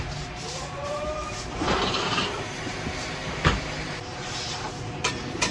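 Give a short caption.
A desk being shoved about on a laminate wood floor: irregular scrapes and knocks.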